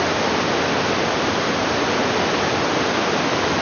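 Fast mountain river rushing steadily over boulders in white-water rapids.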